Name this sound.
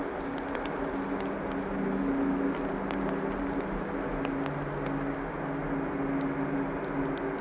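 ambient drone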